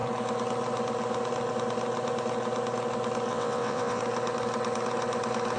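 Washing machine electric motor running freely with a steady hum, its shaft spinning at normal speed now that the tight shaft bushing has been freed.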